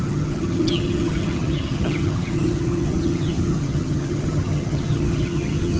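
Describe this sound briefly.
Birds chirping now and then over a steady low rumble, with a faint hum that comes and goes.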